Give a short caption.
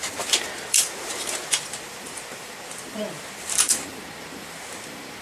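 Scattered short, crisp clicks and scrapes of hands handling a plastic LCD monitor.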